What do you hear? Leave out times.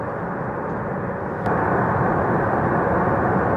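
Distant military jet engines running on the airfield.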